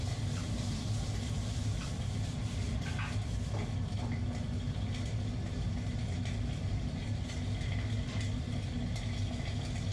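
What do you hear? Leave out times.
Stir-frying in a wok over a gas wok burner: food sizzling as it is stirred and tossed, with a metal ladle clanking against the wok now and then. Under it runs a steady low rush from the burner and the kitchen extractor hood.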